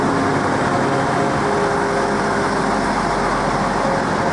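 Class 175 diesel multiple unit running past at close range: a steady drone of its diesel engines over the rumble of wheels on the rails, with a few steady whining tones.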